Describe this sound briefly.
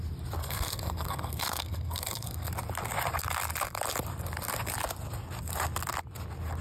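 Dry, brittle skin of a ripe loofah gourd crackling and crunching as it is peeled off the fibrous sponge by hand, in irregular crackles.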